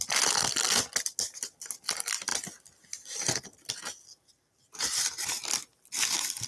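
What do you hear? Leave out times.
Foil trading card pack wrappers being torn open and crinkled, in a run of short tearing and rustling bursts broken by brief pauses.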